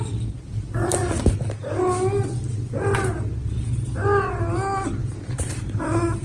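A cat meowing repeatedly: about five drawn-out, wavering meows, roughly one a second. A sharp click comes about a second in, over a steady low hum.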